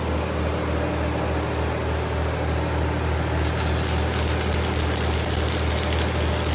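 A large engine runs steadily at idle with a throbbing low hum. A little after halfway, the crackling hiss of an arc-welding electrode joins it.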